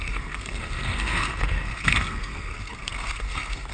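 Water rushing and splashing against an inflatable towed tube as it is pulled across the sea, with wind rumbling on the microphone.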